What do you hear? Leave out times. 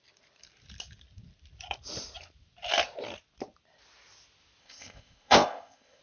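A sledgehammer striking the back of an axe driven into a block of silver maple to split it: about eight sharp whacks in two bursts, with the wood split apart by hand in between.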